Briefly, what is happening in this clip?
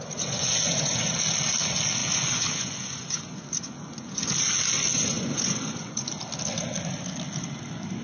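Vacuum cleaner hose sucking up bath salt and rice grains from carpet.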